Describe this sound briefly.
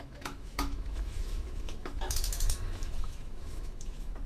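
Small torque wrench's ratchet clicking on the cam carrier bolts of a Honda CB750 SOHC cylinder head, in several bursts of quick metallic clicks, as the bolts are brought to a first-stage torque of 9 Nm.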